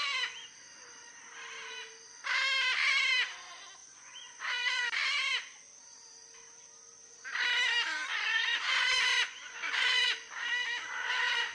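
Blue-throated macaws giving harsh, raspy squawks. The calls come in short bouts at first and follow one another almost without a break from about seven seconds in. A steady high-pitched drone runs underneath.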